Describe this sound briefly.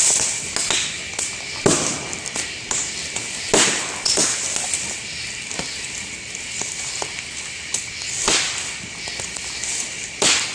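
Dry bamboo stalks burning in a campfire, bursting with sharp pops at irregular times, some loud, over a steady crackle of burning. The pops come from sealed bamboo sections bursting as the air and moisture trapped inside heat up.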